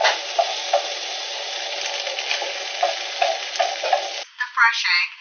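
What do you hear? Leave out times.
Scrambled egg (reconstituted powdered egg) sizzling in a hot nonstick frying pan while being stirred, with irregular scrapes and taps of a fork against the pan.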